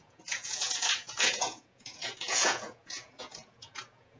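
Upper Deck hockey trading cards rustling and sliding against each other in the hands as they are sorted and laid down, several short swishes followed by a few light taps near the end.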